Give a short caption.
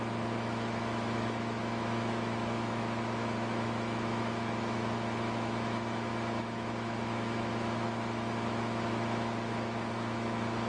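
Belt-driven circular sawmill running, its engine and big blade turning steadily with a constant hum.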